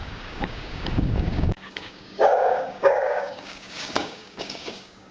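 Wind buffeting the microphone cuts off abruptly about one and a half seconds in. About a second later a dog barks twice, short and high-pitched, close together.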